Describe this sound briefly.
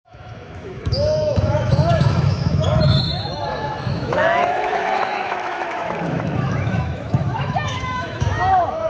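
Basketball game in a gym: a ball bouncing on the hardwood court and sneakers squeaking.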